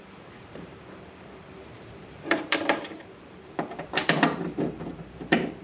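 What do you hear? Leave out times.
Metal clunks and rattles from prying the front of a 2002 Polaris XC 500 snowmobile's rear suspension skid up, with a pry bar levered on a wooden 2x4, to line it up with its mounting bolt hole.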